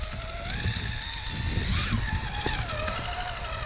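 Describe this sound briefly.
An RC rock buggy's brushed Crawlmaster Pro 550 10T motor and drivetrain whining under load as it climbs steep rock, the pitch rising and falling with the throttle, with occasional sharp clicks.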